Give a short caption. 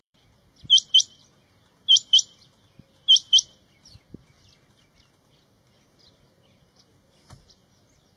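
Male rain quail calling.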